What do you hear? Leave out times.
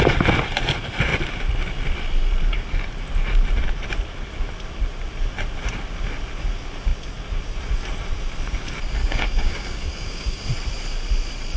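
Wind rumbling on the microphone of a camera riding on a mountain bike.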